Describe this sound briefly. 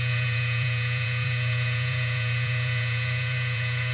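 Hobby CNC router cutting with a small end mill: the spindle motor and Xylotex-driven stepper motors run steadily, a strong low hum with several constant whining tones above it.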